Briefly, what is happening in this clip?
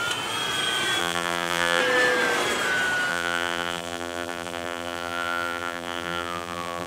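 Electric radio-control model warbird flying overhead.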